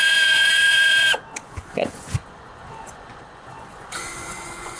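Surgical power handpiece driving the trochlear mill, milling out the trochlear groove of the femur: a loud, steady, high-pitched whine that cuts off suddenly about a second in. A few faint instrument clicks follow, and a brief softer hiss comes near the end.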